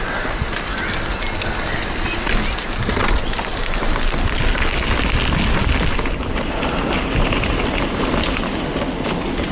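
Riding an Eskute Voyager e-bike: wind buffeting the microphone and tyres rolling over a rough path make an even rushing noise with scattered small clicks, which eases a little about five and a half seconds in.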